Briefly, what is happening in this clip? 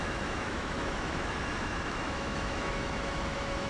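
Onboard audio of an R/C model F-16 in flight: a steady rush of air over the microphone with the model's motor whine on top.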